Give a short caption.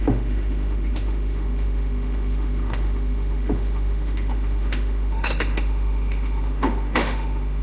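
Espresso machine's pump humming steadily while brewing a shot, coffee running from the spouts into a mug.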